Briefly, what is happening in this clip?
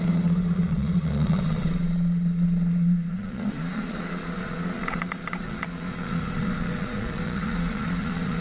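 Engine and pusher propeller of a flying inflatable boat running steadily at a loud, even pitch.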